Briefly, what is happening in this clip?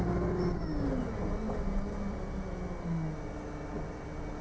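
Wright StreetLite Max bus heard from inside the passenger saloon.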